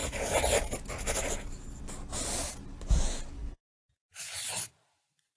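Pencil scratching on paper in continuous sketching strokes for about four seconds. After a short pause come two brief strokes, the second near the end.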